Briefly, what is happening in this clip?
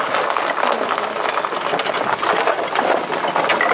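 Golf cart running along a path, its motor going steadily under a dense clatter and rattle from the cart, with wind on the microphone.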